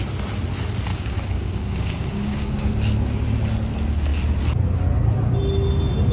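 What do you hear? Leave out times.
Food sizzling on a hot tawa griddle, with scraping and stirring strokes, over a steady low rumble of street traffic.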